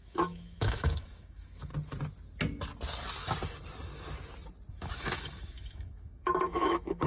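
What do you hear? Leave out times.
Metal clinks, knocks and scrapes of an adjustable spanner being fitted to and worked on the sump plug of a Triumph Stag's oil pan, in irregular sharp clicks throughout.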